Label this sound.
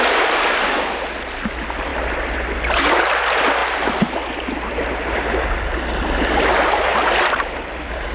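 river water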